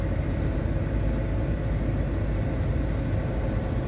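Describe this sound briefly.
Steady, unbroken low engine rumble with a faint constant hum above it.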